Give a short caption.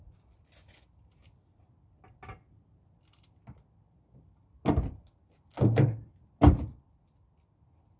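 A few faint clicks.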